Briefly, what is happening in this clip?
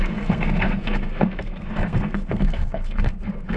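Kiteboard planing across choppy water, heard from a camera mounted on the board: wind buffeting the microphone and repeated slaps of the board on the chop.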